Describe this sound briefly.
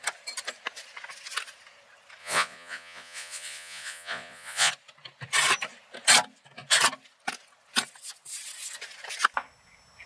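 Clicks, taps and rubbing of the JET air filtration unit's plastic control panel and its wiring being pushed back into the sheet-metal cabinet by hand: an irregular string of short sharp knocks and scrapes, with no steady rhythm.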